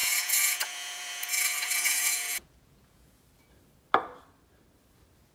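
Lathe tool cutting into the foot of a spinning silver maple goblet: a hissing scrape of shavings over a steady faint hum. It cuts off suddenly a little under two and a half seconds in. Near silence follows, broken by a single sharp wooden knock as the goblet is set down on the lathe bed.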